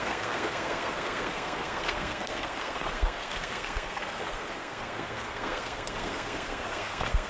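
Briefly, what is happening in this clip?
Small creek running over a shallow rocky riffle: a steady rushing of water.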